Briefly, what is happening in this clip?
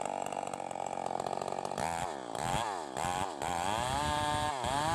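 VTS MS 381 two-stroke chainsaw ripping an acacia log lengthwise along the grain. The engine runs at full throttle with its pitch sagging and recovering as the chain loads up in the cut.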